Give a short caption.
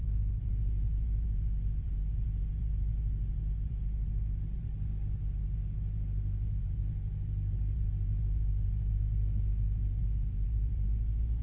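Cessna 172 piston engine and propeller droning inside the cabin during slow-flight manoeuvres.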